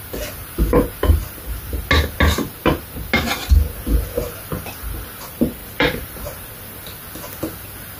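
Wooden spatula stirring butternut squash chunks in a stainless steel pot: a string of soft knocks and scrapes of wood against the pot, stopping about two-thirds of the way through.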